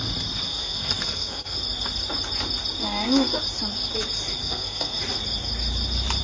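Night chorus of crickets: steady, high-pitched trilling from several insects at once, with a short hummed voice sound a little past two and a half seconds in.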